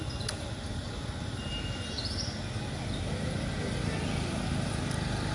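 Steady low outdoor rumble, with one sharp click about half a second in and a few faint high chirps.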